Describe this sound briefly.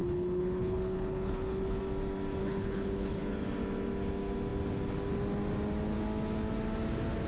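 Sportbike engine running under way.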